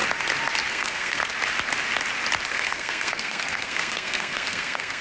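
A large audience applauding: many people clapping together in a dense, steady patter.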